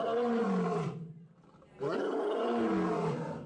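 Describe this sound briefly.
Male Barbary lion roaring: three long, loud roars with short pauses between them.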